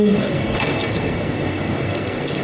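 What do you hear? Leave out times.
Crispy fried pork chop crackling as it is pulled apart by hand: a few sharp cracks and small crunches.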